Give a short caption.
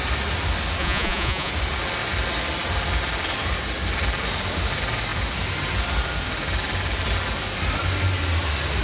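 Model helicopter's small gas turbine engine, rated at about 6 kW, running steadily just after its push-button start: a deep rumble under an even rushing noise.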